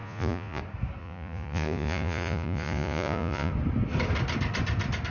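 Metal roasting tray and wire oven rack being handled: a sharp clank about half a second in, then scraping and rumbling with a quick run of rattling clicks as the tray is slid along the rack.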